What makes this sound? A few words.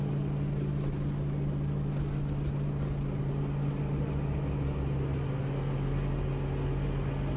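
bus engine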